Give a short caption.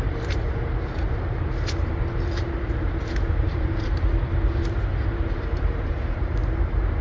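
Car driving on a snow-covered road: a steady low rumble of engine and tyres with a faint steady hum and scattered light ticks.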